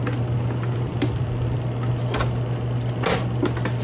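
A few sharp plastic clicks and knocks from the Epson L5190 printer's casing and lifted top unit being handled, the loudest about three seconds in, over a steady low hum.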